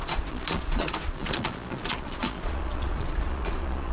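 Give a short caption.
Small metal parts clicking and clinking irregularly as hands fit the delivery valve holders and fittings on top of a six-cylinder Denso inline diesel injection pump, over a steady low hum.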